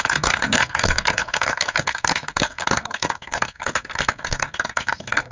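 A small group of people clapping by hand. The applause thins out over the last couple of seconds and dies away near the end.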